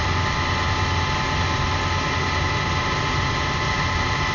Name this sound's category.
Sound effects > Other mechanisms, engines, machines